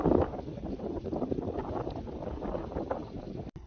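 Wind buffeting the microphone outdoors: an uneven, gusting low rumble with no steady tone, broken by a sudden brief dropout near the end.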